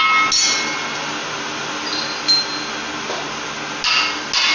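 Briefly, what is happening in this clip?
Blacksmith's hammer striking glowing steel on an anvil, with the anvil ringing after each blow.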